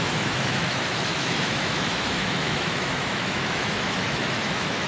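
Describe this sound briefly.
Heavy rain pouring in a steady hiss, mixed with the running of road traffic: motorcycles and cars passing slowly on a wet road.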